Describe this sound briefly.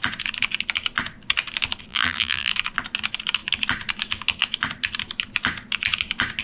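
Steady typing on an MC-76K "Fat Boy" mechanical keyboard with an aluminium top, lubed vintage Cherry MX Black linear switches, GMK doubleshot ABS keycaps and no sound dampening: a dense run of bright keystroke clacks, some louder than others, with a brief pause now and then.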